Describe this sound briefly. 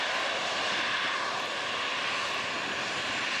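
Jet airliner turbofan engines running at taxi power, a steady whine over a rushing hiss.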